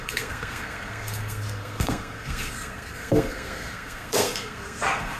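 Handling of trading cards on a table mat: three short, sharp taps a second or so apart, the last two the loudest, over a quiet room background.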